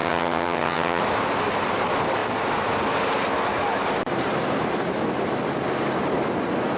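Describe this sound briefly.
A car driving, filmed from in and around the moving vehicle.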